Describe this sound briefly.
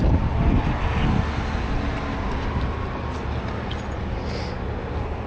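A steady low engine hum over outdoor noise.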